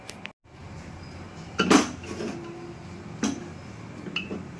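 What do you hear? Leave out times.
Popcorn kernels pouring from a packet into a metal pressure cooker, rattling and clicking against the pan.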